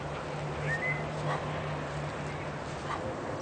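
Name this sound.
animal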